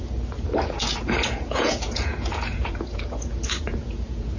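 A person sipping and swallowing an energy drink from an aluminium can: a few short gulps and mouth noises, the loudest a little under two seconds in, then faint small clicks as the can is handled.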